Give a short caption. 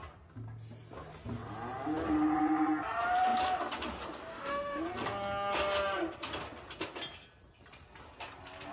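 Feeder calves bawling in a squeeze chute, about five long moos spread through the time, with knocks and clanks between them.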